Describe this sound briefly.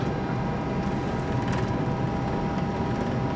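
Steady noise inside an Airbus A321 cockpit while taxiing: a constant drone from the engines and air systems with a thin steady whine, and a few scattered clicks and knocks.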